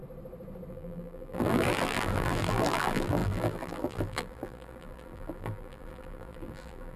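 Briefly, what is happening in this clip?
Steady vehicle cabin hum with a faint whine.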